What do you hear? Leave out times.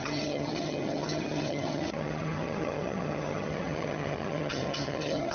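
Diced vegetables for fried rice sizzling in a wok over a gas burner, with a metal ladle scraping and knocking against the wok in frequent sharp clicks as the food is tossed.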